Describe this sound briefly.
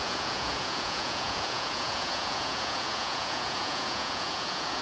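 Heavy rain falling steadily, a continuous loud hiss.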